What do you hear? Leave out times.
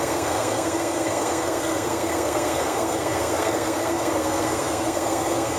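Steady cabin noise of a Boeing 737-800 climbing after take-off: rushing air and the drone of its CFM56 jet engines, heard from inside the first-class cabin, with a steady low hum running under it.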